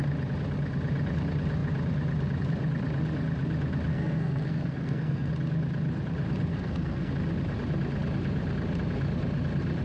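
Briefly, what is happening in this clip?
Hunslet narrow-gauge diesel locomotive's engine running steadily as the locomotive travels along the track, heard from the driver's position just behind the bonnet, with a loud, even hum.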